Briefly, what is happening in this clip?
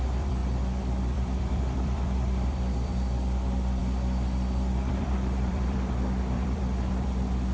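Airboat's engine and propeller running steadily at speed. Loud and even throughout.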